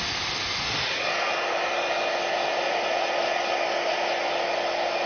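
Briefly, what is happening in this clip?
Handheld iTeraCare terahertz wand running, with a steady hair-dryer-like whir and a faint steady hum from its internal fan.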